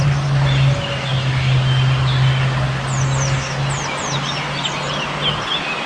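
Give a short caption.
Songbirds chirping around the pond, many short, quick, falling notes in scattered bursts over a steady outdoor hiss.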